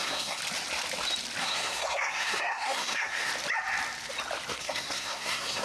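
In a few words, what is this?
dog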